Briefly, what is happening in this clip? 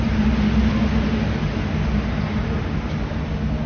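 Low engine hum of motor traffic.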